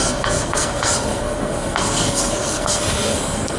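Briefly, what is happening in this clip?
Chalk writing on a blackboard.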